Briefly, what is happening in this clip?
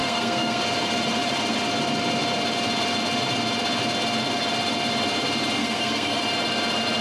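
Metal lathe started up, running with a steady gear whine.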